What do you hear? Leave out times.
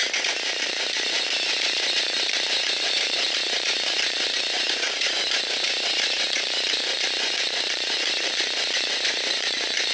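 Lego Technic Power Functions motor driving a four-legged walking robot: a steady whir with fast clicking and rattling from its plastic gear train and legs.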